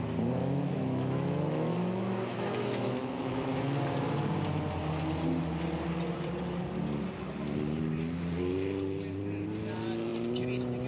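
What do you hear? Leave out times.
Race car engines revving hard on a dirt track, their pitch climbing and dropping again and again as the cars accelerate and change gear, often several engines at once.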